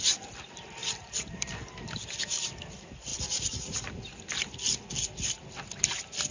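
Steel wool scouring pad scrubbing crab shells in a bowl of water, in quick, irregular scratchy strokes.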